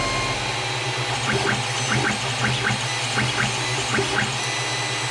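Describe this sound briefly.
Creality Ender 3 Pro 3D printer running a print: a steady hum and whine of fans and motors.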